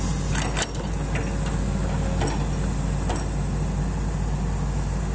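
Heavy-equipment diesel engine running steadily at an even, low hum, with a few short sharp clicks over it.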